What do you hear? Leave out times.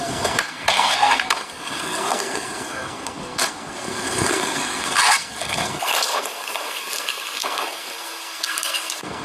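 Skateboard wheels rolling on concrete, with many sharp clacks of the board striking the ground, scattered irregularly.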